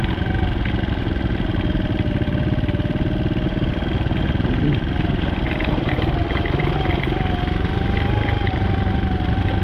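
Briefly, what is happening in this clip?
Single-cylinder dual-sport motorcycle engine running under way on a trail, its pitch rising and falling several times as the throttle opens and closes.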